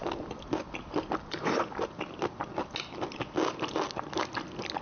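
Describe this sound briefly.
Close-miked eating of spicy stir-fried rice noodles.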